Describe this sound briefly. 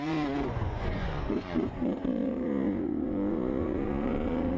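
Dirt bike engine heard from the rider's helmet, revving up and down over and over as he accelerates and backs off.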